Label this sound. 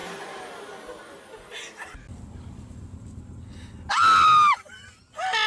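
leaf blower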